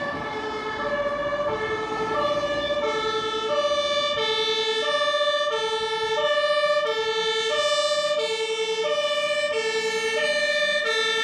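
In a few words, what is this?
fire engine siren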